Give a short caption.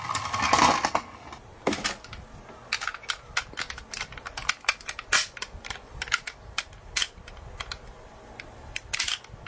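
Toy minicars clicking and clattering against each other and a cardboard box as they are picked up and handled.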